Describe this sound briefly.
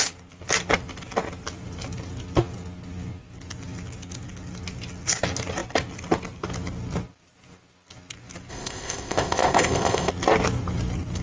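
Trading card pack wrappers being torn open and crinkled.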